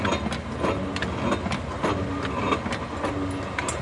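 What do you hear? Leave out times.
Steel O-ring making machine (wire ring bending machine) running: its electric motor and belt-driven pulleys make a steady mechanical noise.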